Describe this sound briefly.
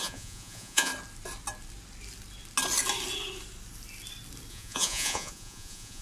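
Vegetable fried rice being stirred and tossed in a metal pot over the heat.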